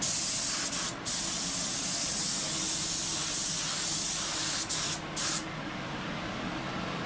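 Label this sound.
air compressor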